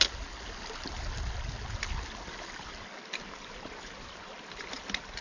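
Wind buffeting the microphone in gusts, a low rumble that eases off in the middle and picks up again near the end, with a few sharp light clicks.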